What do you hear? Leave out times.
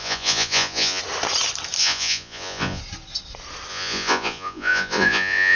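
Light rustling, crinkling and small clicks and knocks from hands handling materials at a manual carousel screen-printing press.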